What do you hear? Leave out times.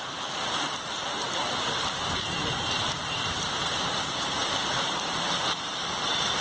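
Torrential rain pouring down steadily, a dense even hiss of a heavy downpour.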